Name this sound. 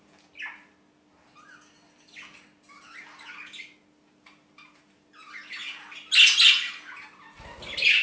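budgerigar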